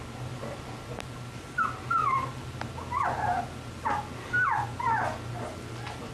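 Young puppies whimpering faintly: a series of short, high squeaks, each falling in pitch, bunched together over a few seconds, with a single sharp click about a second in.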